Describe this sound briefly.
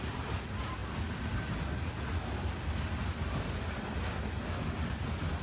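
Freight train rolling past close by.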